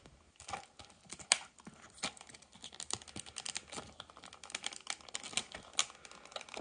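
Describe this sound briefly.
Stiff clear plastic blister packaging being pried off its cardboard backing and handled.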